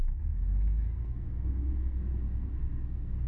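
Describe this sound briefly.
Scania OmniCity CN94UB city bus engine heard from inside the cabin, running with a steady low rumble.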